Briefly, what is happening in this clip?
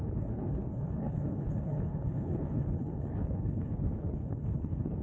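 Motorbike riding at a steady cruise, its engine running under a heavy rush of wind on the microphone; the engine's faint tones rise and fall a little with small throttle changes.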